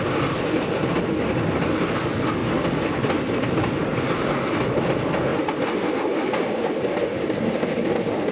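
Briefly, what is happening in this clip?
Pakistan Railways express passenger train running at speed, heard from on board: a steady rumble and clatter of wheels on the rails.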